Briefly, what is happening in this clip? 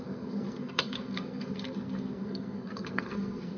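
Wooden spoons stirring miso soup in a stainless steel pot, dissolving the miso paste into the simmering broth.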